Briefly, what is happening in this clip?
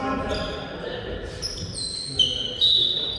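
Sneakers squeaking on a sports-hall floor: a quick run of short, high squeaks.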